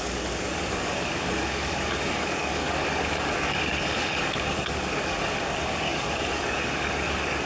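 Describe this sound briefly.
Taiwan Railway R113 diesel-electric locomotive hauling a freight train past at a distance: a steady low engine drone.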